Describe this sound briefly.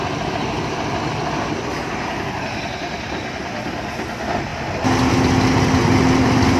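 Heavy diesel construction machinery engines running steadily.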